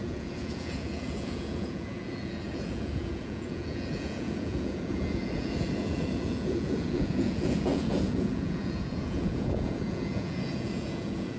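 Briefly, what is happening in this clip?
Freight train of covered hopper cars rolling past: a steady rumble of steel wheels on rail, with repeated clicks as the wheels pass over the rail joints.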